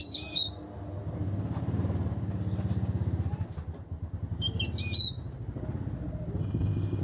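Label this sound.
songbird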